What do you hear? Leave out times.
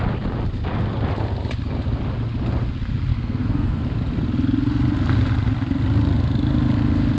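Small dirt bike's engine running at a fairly steady low speed on a trail ride, heard from the bike itself.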